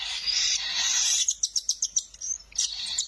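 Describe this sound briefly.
Cockatiel chicks giving rapid, pulsing, high-pitched begging calls while their parent feeds them beak to beak. The calls break off briefly a few times.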